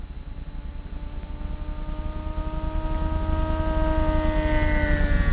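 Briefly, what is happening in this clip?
Propeller of a model airplane droning in flight, growing louder.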